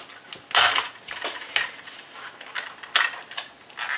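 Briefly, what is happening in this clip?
A plastic zip tie being threaded and pulled tight around the plastic earmuff cups, with clicking and knocks as the parts are handled.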